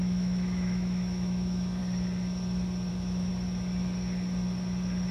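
Crystal singing bowl ringing out in one low steady tone that slowly fades.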